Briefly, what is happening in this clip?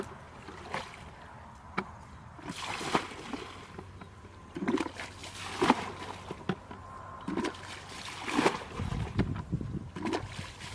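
Water being bailed with a plastic bucket.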